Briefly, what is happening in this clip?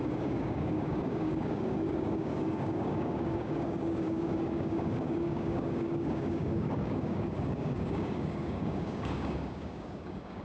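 JR East 113 series electric train departing and passing close by: the resistor-controlled traction motors hum, slowly rising in pitch as the train picks up speed, with wheels clacking over rail joints.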